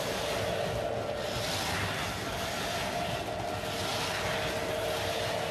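O scale model freight train running past on three-rail track: a steady rumble of the cars rolling over the rails, with an even motor hum underneath.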